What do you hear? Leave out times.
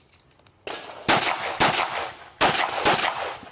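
Rapid handgun fire in quick clusters of shots with short pauses between.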